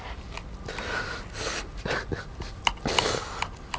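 Knife cutting through the crisp breadcrumb-crusted anchovy tortino on a ceramic plate: a few short rasping cuts, with small clicks as the blade works through the crust.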